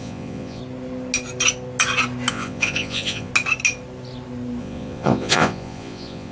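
A metal spoon clinking against a small bowl in light, short taps while a chopped vegetable filling is scooped out, then two louder knocks in quick succession near the end.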